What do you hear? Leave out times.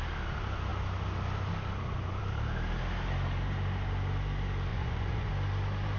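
Triumph Tiger 1200's three-cylinder engine running as the motorcycle rides along a town street, with road noise. The engine note shifts up and down.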